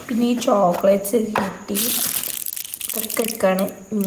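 Wrapped sweets and plastic packaging crinkling as they are handled, loudest in a burst about two seconds in, while a woman's voice talks over it.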